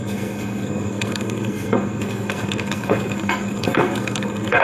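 Kitchen utensils knocking and clattering on a work surface: several light knocks spread over a few seconds, then a louder clatter of two close hits near the end.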